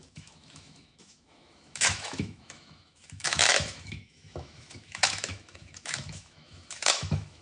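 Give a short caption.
Tape wrap being peeled and torn off a factory electric-fan wiring harness by hand.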